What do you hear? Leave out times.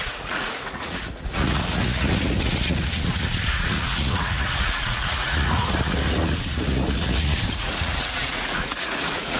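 Wind buffeting the helmet or body camera's microphone with a heavy rumble, over the hiss of edges scraping on hard snow during a steep downhill run. The noise stays irregular, with two brief lulls.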